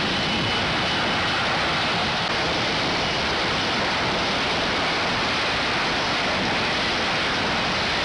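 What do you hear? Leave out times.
F-35B STOVL jet's F135 engine and lift fan running at high power through a hover and vertical landing, a steady jet roar.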